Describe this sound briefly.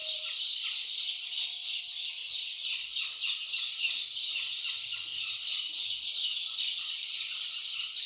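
A large flock of week-old Rhode Island Red chicks peeping continuously: a dense, high-pitched chorus of many overlapping cheeps.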